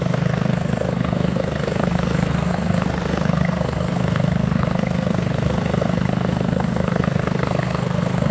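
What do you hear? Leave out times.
Eurocopter EC145 rescue helicopter running with its rotors turning: a steady turbine and rotor sound with a rapid rotor beat.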